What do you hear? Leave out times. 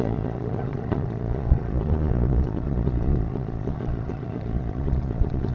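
Paramotor engine idling steadily.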